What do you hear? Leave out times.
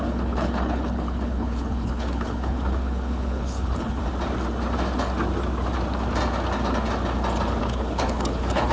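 Heavy earthmoving machines' diesel engines running steadily.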